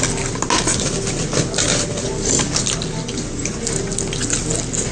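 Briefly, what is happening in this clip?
Close-up chewing and biting of fried food: French fries and a breaded chicken finger.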